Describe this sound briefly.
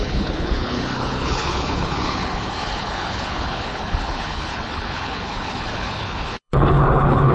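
Vehicle sound from dashcam footage.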